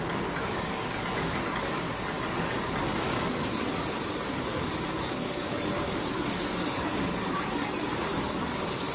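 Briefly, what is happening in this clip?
Paper straw production line running continuously, with a steady, dense mechanical noise from its drives and cutters and a faint whine over it.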